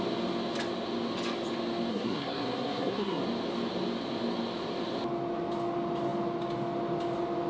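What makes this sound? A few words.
machine hum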